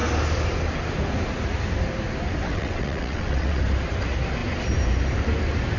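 Street traffic: cars and taxis driving past, with a steady low engine rumble under tyre noise.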